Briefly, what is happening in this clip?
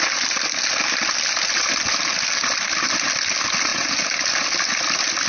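Steady rushing of flowing water, unbroken and even in level.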